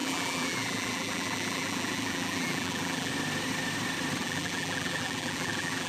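HART 20V cordless drill boring a 1-inch spade bit into a wooden beam. The motor runs steadily under load with a faint whine that sags a little in pitch, and the drill has trouble with this bit size.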